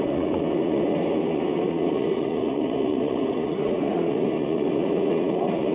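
RC model truck idling, a steady engine-like hum.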